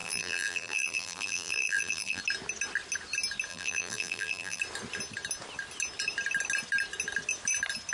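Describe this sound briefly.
Small metal bell on a hunting hound's collar, jingling rapidly and unevenly as the dog moves through grass and brush.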